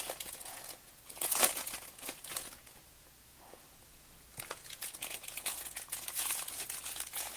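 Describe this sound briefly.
Foil wrappers of Topps baseball card packs crinkling and tearing as they are worked open by hand, in irregular bursts of crackling.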